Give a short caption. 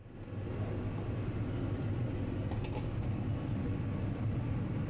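Steady low mechanical rumble and hum.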